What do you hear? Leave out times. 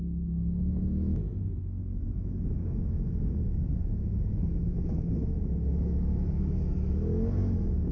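Onboard sound of a Polaris RZR side-by-side's engine running under way on the trail, its pitch rising and falling with the throttle.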